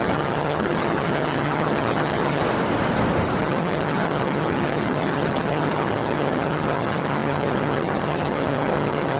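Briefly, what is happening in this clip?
Steady heavy rain.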